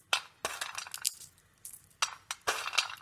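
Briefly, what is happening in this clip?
Peanuts rattling and clinking against a steel plate as a hand stirs through them, in several short irregular bursts.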